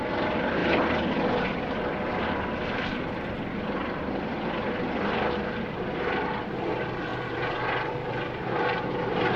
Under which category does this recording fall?
Sound effects > Vehicles